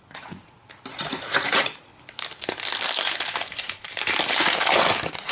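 Foil wrapper of a 2017-18 Panini Prizm basketball card pack being torn open and crinkled by hand. Ragged bursts of crinkling start about a second in, get louder over the second half, and stop just before the end.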